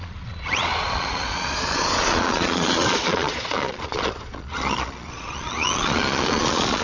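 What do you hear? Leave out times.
Redcat Camo TT Pro RC trophy truck's electric motor whining in repeated throttle bursts, the pitch rising as it accelerates and dropping away when the throttle is released, over the noise of its tyres on wet gravel.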